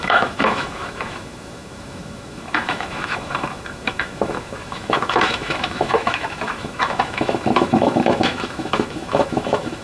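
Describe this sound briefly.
Small clicks, taps and scrapes of hand work: a screwdriver, an aluminium CPU heatsink and a cooling fan being handled and fitted against a cardboard box.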